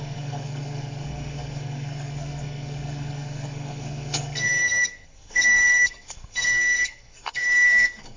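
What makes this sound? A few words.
microwave oven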